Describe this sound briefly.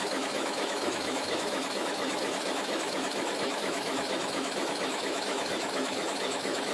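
Automatic through-hole insertion machine running, its head rapidly inserting components into a PCB panel: a steady, fast mechanical clatter.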